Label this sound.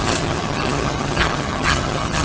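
computer mouse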